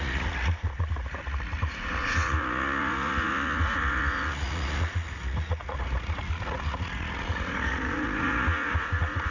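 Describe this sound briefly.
KTM 250 SX-F four-stroke single-cylinder motocross engine racing hard, its pitch rising and falling again and again as the throttle is opened and closed.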